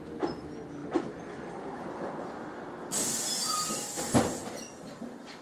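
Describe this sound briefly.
Trolleybus interior, rumbling and rattling as it slows to a stop.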